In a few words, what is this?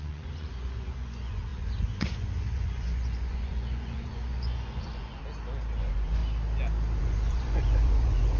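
outdoor ambience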